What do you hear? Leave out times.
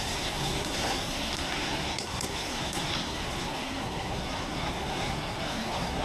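Several sharp metal clinks of a ladle against a small stainless steel saucepan.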